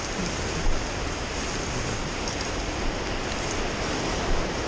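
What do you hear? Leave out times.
Steady rushing wind noise on the microphone.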